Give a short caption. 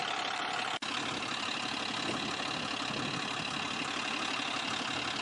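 A forest fire truck's diesel engine runs under a steady hiss, with several abrupt cuts in the sound.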